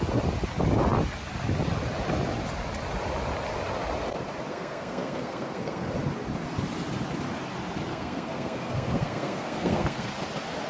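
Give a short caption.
Surf washing onto a sandy beach.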